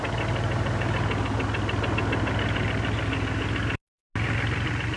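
Engine of a farm vehicle running steadily with a rapid, even knocking beat. The sound cuts out completely for a moment about four seconds in.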